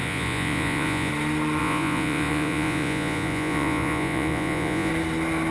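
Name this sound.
jet ski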